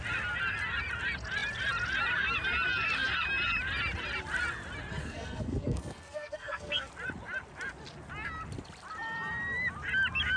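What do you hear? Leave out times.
A flock of mallard ducks calling excitedly, many overlapping calls with short lulls, while the drakes scuffle on the water.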